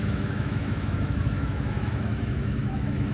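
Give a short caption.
Cars and SUVs rolling slowly past in a line, a steady low engine and tyre rumble, with voices faintly behind.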